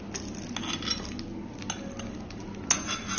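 Steel spoon scraping and clinking against a small pan as fried cashews are pushed out of it, in scattered strokes with a quicker run of scrapes near the end.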